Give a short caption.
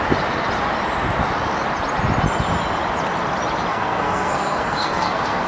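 Outdoor park ambience.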